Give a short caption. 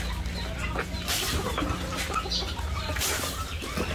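Chickens clucking softly now and then, with a few brief rustling noises.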